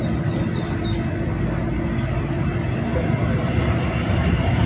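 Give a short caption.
Engine of a slow-moving car running with a steady low hum, heard from the vehicle itself.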